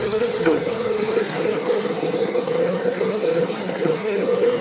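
Steady machine hum holding one even tone, with a faint click about two-thirds of a second in.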